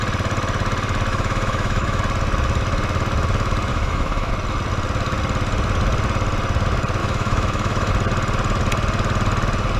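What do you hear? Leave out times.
Royal Enfield motorcycle engine running steadily under way.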